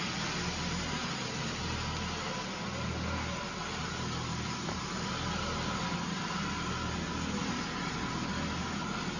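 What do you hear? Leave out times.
Advance SC750 walk-behind floor scrubber running while it cleans: its vacuum and brush motors make a steady noise with a faint, even whine.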